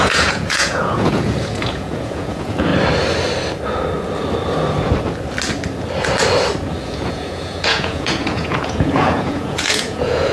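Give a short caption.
Irregular sharp clicks and clinks of a metal spoon against bowls and a plate, mixed with the crisp shells of fuchka (pani puri) cracking and crunching as they are opened, filled and eaten.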